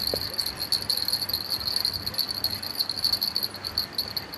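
Insect trilling: a steady, high, finely pulsing trill that carries on without a break.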